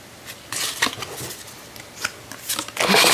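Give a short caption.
Foil Yu-Gi-Oh booster pack wrappers crinkling and tearing as packs are ripped open and handled, in three bursts with quieter pauses between.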